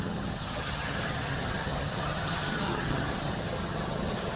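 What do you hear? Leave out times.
Road traffic on a wet city street: a steady hiss throughout.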